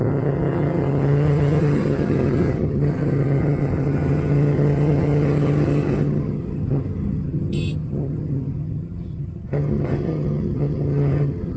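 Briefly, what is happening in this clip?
Yamaha R15M's single-cylinder engine through a loud aftermarket full exhaust, accelerating through the gears.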